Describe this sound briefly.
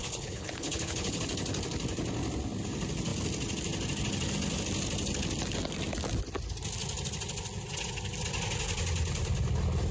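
Vermeer stump grinder running under load, its cutter wheel grinding into a stump and throwing wood chips and dirt: a dense engine-and-cutting noise that swells and eases.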